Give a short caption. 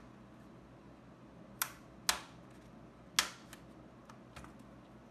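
The plastic snap-clips of an HP laptop's bottom case pop loose one after another as the cover is pried open along its seam with a pry tool.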